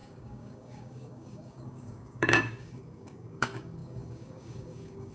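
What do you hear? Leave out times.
Rissois dough being rolled out with a rolling pin on a board: quiet rolling with a handful of sharp wooden knocks as the pin meets the board.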